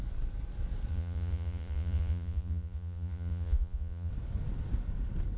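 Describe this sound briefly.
Vintage Vespa Super 150 two-stroke scooter running at steady riding speed, heard as a deep, even rumble of engine and wind on a helmet-mounted microphone.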